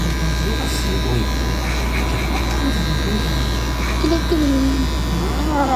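Small electric pet clipper buzzing steadily as it shaves matted fur from a cat's coat.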